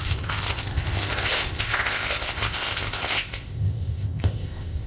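Crinkling and rustling of the plastic cover film on a diamond painting canvas as it is handled and smoothed flat. The crinkling dies down about three and a half seconds in.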